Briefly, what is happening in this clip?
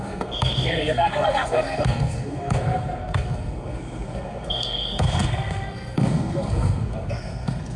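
Indoor volleyball play in a gym.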